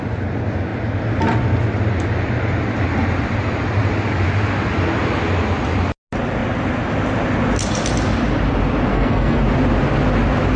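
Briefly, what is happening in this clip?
Road traffic running through a tunnel.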